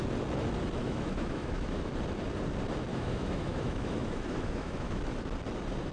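Wind rushing over the microphone of a Honda Unicorn 160 motorcycle being ridden, a steady loud rumble with the bike's engine and road noise underneath.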